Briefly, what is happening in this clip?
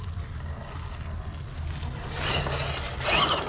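Radio-controlled rock crawler's electric motor and gears whirring at crawl speed.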